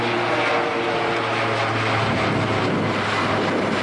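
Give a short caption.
Dash 8-400 (Q400) twin turboprop airliner climbing out after takeoff and passing overhead.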